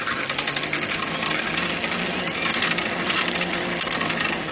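Bicycle coasting: the rear freewheel ticks rapidly, over a faint steady hum.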